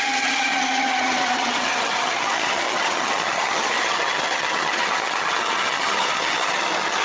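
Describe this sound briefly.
An electric-hauled freight train passes close by.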